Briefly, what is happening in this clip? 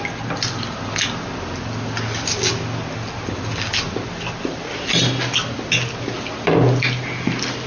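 Metal fork and spoon clinking and scraping against a ceramic plate while twirling noodles, with eating sounds in between.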